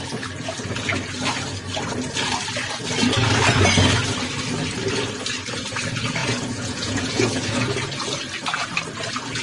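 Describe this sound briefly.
Tap water running into a stainless steel sink and splashing over the dishes as they are rinsed and scrubbed under the stream.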